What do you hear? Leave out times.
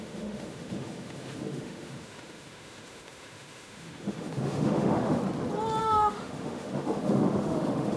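Steady rain falling, with thunder rumbling.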